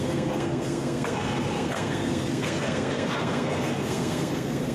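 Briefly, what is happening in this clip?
Steady running din of a rotor aluminium die-casting machine.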